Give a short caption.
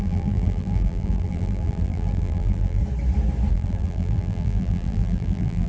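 Big-block V8 of a 1959 Chevrolet Impala idling steadily through its exhaust, a low, even note.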